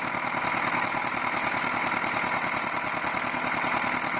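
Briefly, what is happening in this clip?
Engine of a water pump running steadily, with a fast even firing beat.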